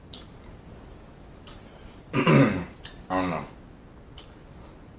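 A man clears his throat twice in quick succession, about halfway through, the first time louder. There are a few faint clicks around it.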